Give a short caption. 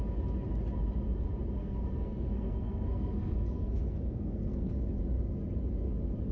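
Airbus A321neo's Pratt & Whitney PW1100G geared turbofans spooling up to takeoff power, heard from inside the cabin.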